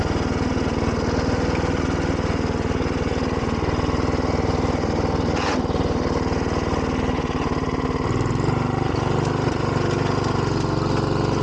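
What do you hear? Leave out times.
Engine of a Grillo two-wheel walking tractor running steadily while its rotary tiller works garden soil.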